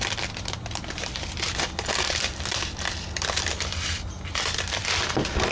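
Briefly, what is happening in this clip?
Small plastic bags of diamond-painting drills crinkling and rustling irregularly as they are picked up and sorted by hand.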